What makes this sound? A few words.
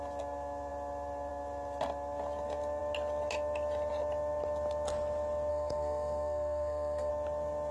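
incubator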